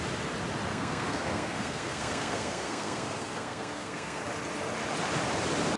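Surf on a beach with wind on the microphone, a steady rushing noise that cuts off suddenly near the end, leaving a much quieter background.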